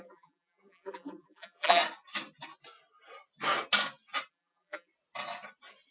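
Clicking and clattering of hard parts being handled, in several short irregular bursts, as a popcorn machine is checked over during setup.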